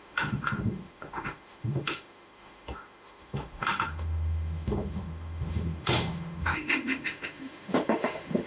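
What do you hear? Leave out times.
Hand tools working on the metal clutch drum and pulley of a 1969 Motobecane moped engine.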